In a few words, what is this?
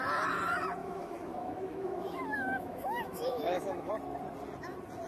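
child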